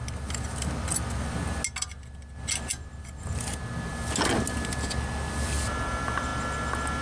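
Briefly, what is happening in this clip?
Scattered metallic clicks and clinks of hands and tools working around an engine's timing belt, sprockets and tensioner, with a few sharper knocks, over a steady low hum.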